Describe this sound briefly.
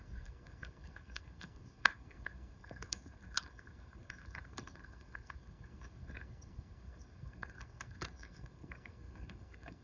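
Cat chewing a large dried sardine.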